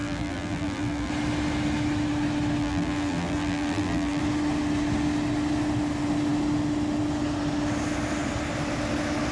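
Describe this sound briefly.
Massey Ferguson combine harvester running while it cuts corn, its engine and machinery droning steadily.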